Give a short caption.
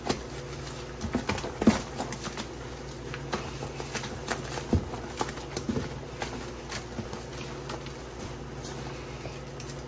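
Grout sponges soaked in thick, foamy lavender Comet cleanser paste being squeezed and pressed by gloved hands in a plastic tub.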